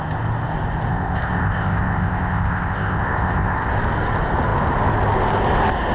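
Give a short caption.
Motor vehicle running with steady engine and road noise.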